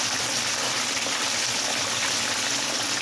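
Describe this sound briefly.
Whole mojarras frying in hot oil in a pan: a loud, steady sizzle.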